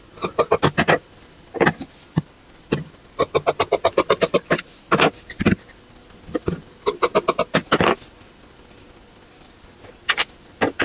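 Large tailor's shears cutting through folded cotton fabric: runs of quick crisp snips, about six to eight a second, broken by short pauses and a few single clicks.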